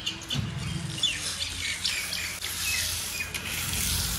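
Small birds chirping in short, scattered calls over a low steady rumble.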